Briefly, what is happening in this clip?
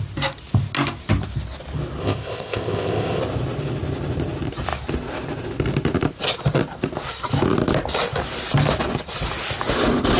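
A cardboard gift box being handled and opened by hand: irregular taps, knocks and scrapes on the card.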